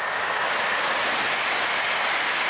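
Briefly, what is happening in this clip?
Deutsche Bahn ICE high-speed electric train passing at speed.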